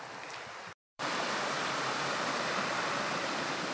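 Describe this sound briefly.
Small mountain stream rushing over rocks.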